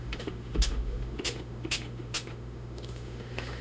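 Small pump spray bottle of pink mixed-media ink spritzed onto paper in about six quick, short bursts over the first two and a half seconds.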